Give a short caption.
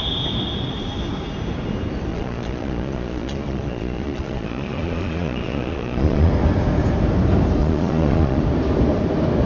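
Ambient noise of a large railway station concourse.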